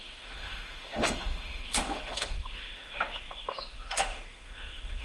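Scattered sharp clicks and knocks, about four loud ones at irregular times, from jacking up a tractor loader frame, with faint bird chirping in the background.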